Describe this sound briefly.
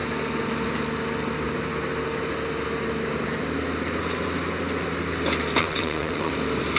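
Tata Hitachi 200 Super hydraulic excavator's diesel engine running steadily as it digs, with a few sharp knocks of rock against the steel bucket.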